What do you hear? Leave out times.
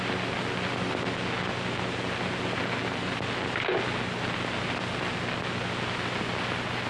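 Steady hiss and low hum of an old film soundtrack.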